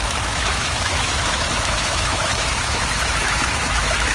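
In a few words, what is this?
stream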